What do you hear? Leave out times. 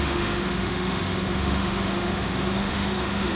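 SAB Goblin 700 radio-controlled helicopter flying 3D aerobatics: a steady whine from its motor and spinning rotor blades.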